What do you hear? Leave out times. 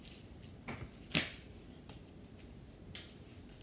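Toy bow and arrow being handled and shot.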